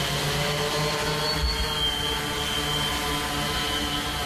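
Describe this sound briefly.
Cinestar 8 octocopter flying low: its eight motors and 14-inch propellers give a steady multi-toned buzzing whine.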